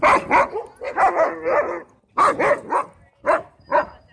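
Husky-type dogs wrestling, one of them barking: a run of short, pitched barks with a longer wavering call about a second in.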